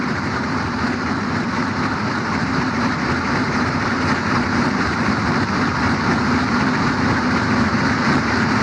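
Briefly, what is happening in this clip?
Electroacoustic industrial drone.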